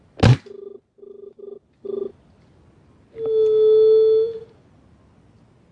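A single sharp crack of a Jade 5.5 mm spring-piston air rifle firing, its spring weak. It is followed by low dove coos: four short coos, then one long steady hoot about three and a half seconds in.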